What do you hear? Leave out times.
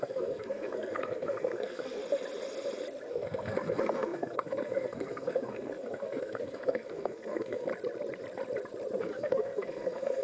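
Underwater sound of a swimming pool heard through a camera housing: a steady muffled rushing, with a few louder gurgling gushes of bubbles as scuba divers exhale through their regulators.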